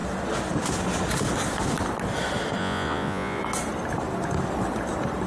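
An Alienware M18x R2 laptop being handled: a series of light clicks and knocks as it is set down and its lid is raised.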